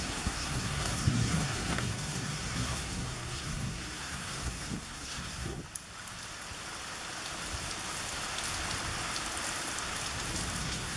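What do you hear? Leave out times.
Steady, heavy rain pouring down onto trees and leaves.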